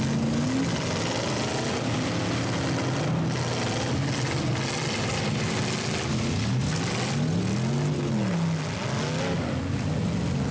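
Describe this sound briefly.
Several demolition derby pickup trucks' engines revving up and down over one another, with scattered bangs of the trucks crashing into each other.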